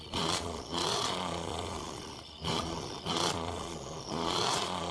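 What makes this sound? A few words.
car engine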